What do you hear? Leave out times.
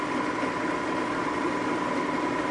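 Milling machine running steadily with its cutter taking a heavy cut across a Harley-Davidson Sportster cylinder head's gasket surface, throwing off a lot of metal chips. The sound is an even hum with a steady high tone.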